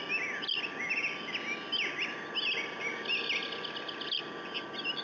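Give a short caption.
Small birds chirping and singing in many short overlapping calls, with a faint steady hum underneath.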